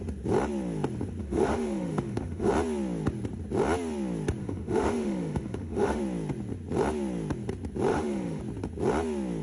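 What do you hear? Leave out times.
2021 Yamaha YZF-R1's crossplane inline-four through a Two Brothers exhaust.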